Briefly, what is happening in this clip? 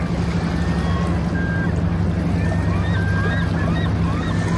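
Lake water lapping gently at a gravel shore, a steady soft wash.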